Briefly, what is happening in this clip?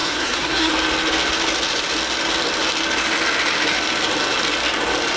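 Small electric paper shredder running steadily, its motor whining as the cutters grind through a long strip of fanfold paper being pulled into them.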